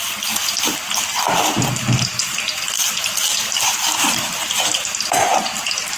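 A knife cuts through crisp deep-fried spring rolls on a plastic cutting board. The fried wrapper gives a fine crackling crunch, with a few knocks of the blade against the board, about half a second in, again shortly after, and near the end.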